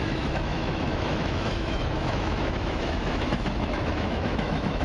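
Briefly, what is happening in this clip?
Freight train of autorack cars rolling past close by.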